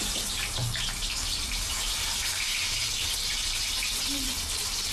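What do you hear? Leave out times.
Green chillies sizzling and crackling in hot oil in a steel kadai.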